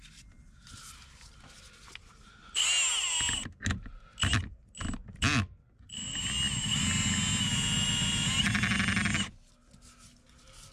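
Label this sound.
power tool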